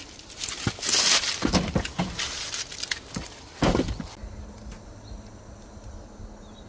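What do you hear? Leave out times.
Split firewood being stacked on a woodpile: logs knocking and scraping against each other.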